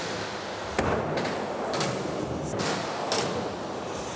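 Skateboard wheels rolling on the skatepark floor and ramps, with about seven sharp clacks and slaps of the board: tail pops and landings.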